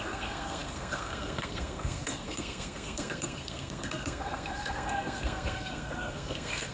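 A metal spoon clinks sharply against a glass bowl several times while stirring a lime-garlic dipping sauce. A rooster gives two long, faint calls in the background.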